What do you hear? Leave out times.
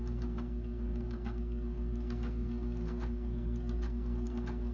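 Industrial walking foot (compound feed) sewing machine stitching thick veg-tan belt leather.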